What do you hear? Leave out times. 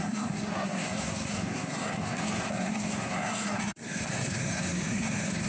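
Small engine of a portable concrete mixer running steadily while the drum turns.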